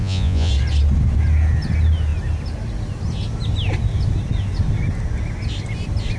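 Birds chirping and calling in short, scattered notes and quick falling whistles, with a low hum for the first two seconds or so.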